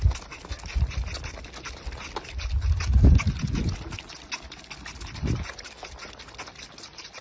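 Goat kids sucking on feeding bottles: a rapid run of wet smacking and slurping clicks, over low muffled thumps that are heaviest about three seconds in.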